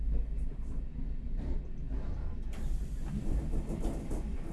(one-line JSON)
{"title": "inside train munich - rosenheim", "description": "recorded june 6, 2008. - project: \"hasenbrot - a private sound diary\"", "latitude": "47.97", "longitude": "12.01", "altitude": "493", "timezone": "GMT+1"}